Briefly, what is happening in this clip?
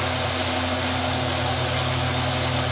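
OV-10 Bronco's Garrett T76 turboprop engine running on the ground with its propeller turning: a steady propeller drone under a high turbine whine.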